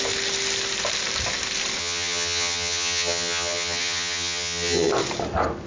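Sliced peppers, carrots and celery sizzling in a hot skillet while a wooden spatula stirs and scrapes them. The sizzle is a steady hiss that cuts off near the end.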